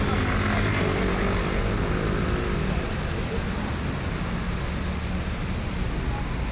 Beitou, Taipei - Forthcoming when it rains
Forthcoming when it rains, Because the people in the park began to leave and escape the rain, Binaural recordings, Sony PCM D50 + Soundman OKM II